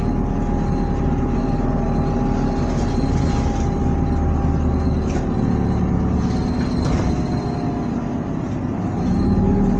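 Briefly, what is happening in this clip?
Interior running sound of a 2019 Isuzu Erga city bus with its four-cylinder diesel engine: a steady engine drone under a whine that rises and falls in pitch.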